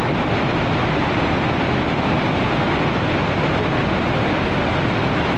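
Steady, unbroken rush of falling water from the Horseshoe Falls at Niagara Falls.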